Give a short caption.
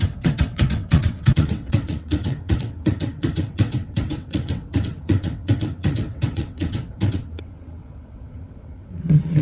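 LEGO Technic clock escapement ticking.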